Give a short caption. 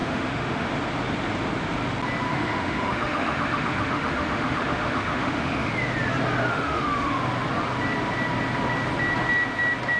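Emergency vehicle siren sounding in several patterns.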